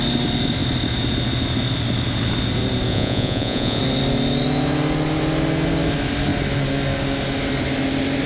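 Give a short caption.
Triumph Daytona 675's three-cylinder engine under way, its pitch climbing under acceleration and dropping back several times as it changes gear or rolls off.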